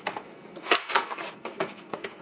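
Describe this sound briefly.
Plastic outer housing of an Epson R3000 printer being pulled off its metal chassis.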